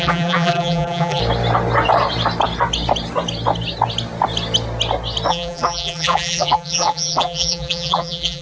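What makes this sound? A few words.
chicken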